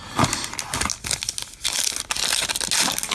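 A thump at the start, then the crinkling of a trading-card pack's foil wrapper as it is handled and torn open, with one loud rip about two and a half seconds in.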